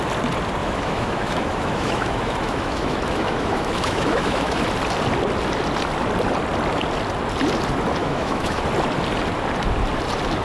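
Steady rush of river water running through shallow rocky rapids, heard from a kayak on the water, with a few small splashes of paddle strokes.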